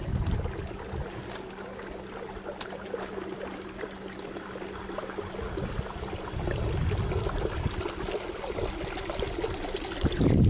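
Water trickling and lapping along a canoe's hull as it moves across a lake, with wind buffeting the microphone at the start and again near the end.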